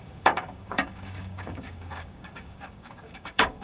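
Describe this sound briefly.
Metal jail bar clicking and knocking against the bus's sheet-metal window frame and mounting point as it is lifted and fitted into place, with a few sharp knocks and some rubbing in between.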